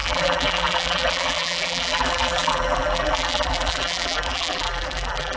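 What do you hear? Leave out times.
Hand-pushed reel lawn mower cutting grass: a few knocks as it gets going.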